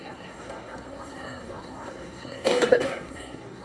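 A child coughs once, loudly and briefly, about three seconds in, over quiet chatter.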